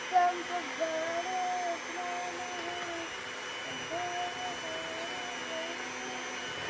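Electric hand mixer running steadily, its beaters turning through a thick mixture in a bowl, with a child's voice wavering over the motor.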